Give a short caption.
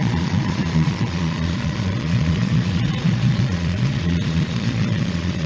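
OO gauge model freight train of container wagons running past on the layout: a steady rumble of wheels on the rails with an engine-like drone.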